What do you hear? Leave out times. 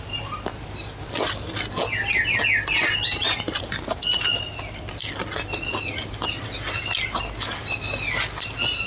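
Chewing and small mouth clicks of someone eating rice and chicken curry by hand, in short sharp clicks throughout.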